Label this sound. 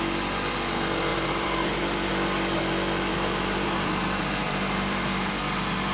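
power tool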